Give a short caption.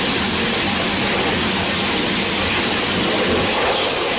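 Hypergolic rocket engine burning white fuming nitric acid, firing on a static test stand: a loud, steady rushing hiss.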